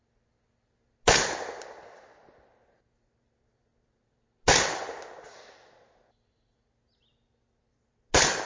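Three suppressed shots from a 300 AAC Blackout AR-type rifle with a SilencerCo Omega suppressor, firing 220-grain subsonic rounds about three and a half seconds apart. Each is a sharp report that dies away over about a second. None goes supersonic, so there is no bullet crack.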